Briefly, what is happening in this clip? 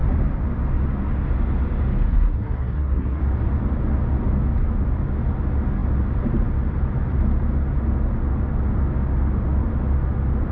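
Steady low rumble of a car being driven on the road: tyre and engine noise.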